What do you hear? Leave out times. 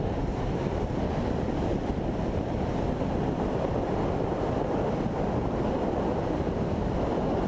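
Steady, loud wind rush over the microphone of a motorcycle moving at road speed, mixed with the bike's engine and road noise.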